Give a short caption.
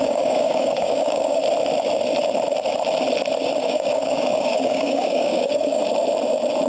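Creek water rushing around an underwater camera.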